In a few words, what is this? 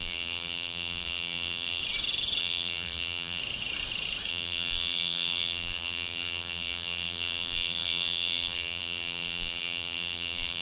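owl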